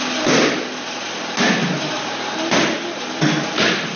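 Punches in boxing gloves and kicks smacking into focus mitts: five sharp strikes, the loudest about half a second in, the last two in quick succession near the end.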